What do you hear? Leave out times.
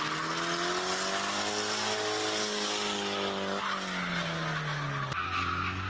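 Drift cars, among them a red BMW, sliding through corners, their engines revving hard and rising and falling in pitch with the throttle over the hiss of spinning, smoking tyres.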